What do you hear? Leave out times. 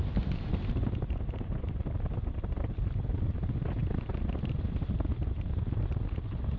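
Wind buffeting the microphone of a road bike's handlebar camera on a fast descent: a steady, loud, low noise.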